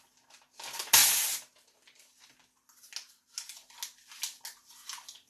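A piece of printed paper torn off with the teeth: one loud rip about a second in, then the paper crackling and crinkling in short strokes as it is chewed.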